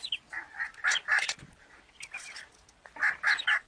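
Domestic fowl clucking and calling in short, repeated calls, with a quick run of calls about three seconds in.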